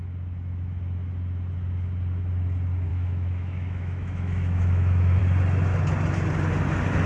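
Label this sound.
railway maintenance vehicle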